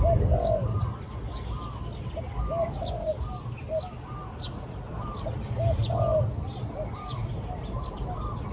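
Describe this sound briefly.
Spotted doves cooing: a repeated series of short, low, rounded notes. Thin high chirps from small birds are mixed in, along with patches of low rumble.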